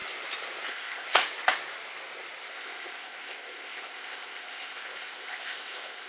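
Tropical forest ambience: an even background hiss with a few faint, short high chirps, and two sharp clicks close together about one and a half seconds in.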